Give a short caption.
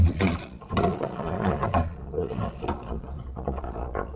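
Small plastic clicks, taps and scrapes of an HTC myTouch 3G phone being put back together: the SIM card, the microSD card and the back cover fitted by hand. Now and then there is a sharper knock of the handset on the table.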